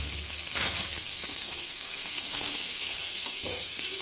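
Sliced onions frying in oil in a metal kadhai: a steady high sizzle, with a few scrapes and knocks of a spatula against the pan as they are stirred.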